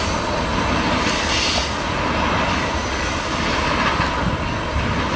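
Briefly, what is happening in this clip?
Freight train of crude-oil tank cars rolling past, the cars and wheels rumbling and clattering steadily on the rails, with a faint high wheel squeal now and then.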